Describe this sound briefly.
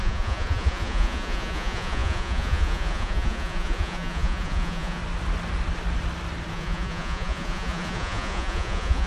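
Waves washing on the shore with wind rumbling on the microphone, under the low steady drone of a distant Sea-Doo jet boat's engine running at speed.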